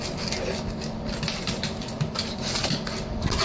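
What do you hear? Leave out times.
A dog eating dry kibble from its bowl: irregular crunching and clicking of chewing and of the food shifting in the bowl.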